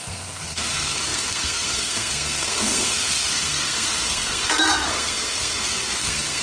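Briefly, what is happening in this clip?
Spice paste and potato wedges sizzling in oil in a metal pan while a metal spatula stirs them, scraping and clinking against the pan.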